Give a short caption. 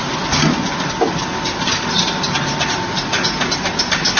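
Automatic piston filling and screw-capping machine for 5 L oil bottles running, with irregular clicks and clattering knocks from its moving parts over a steady faint high whine.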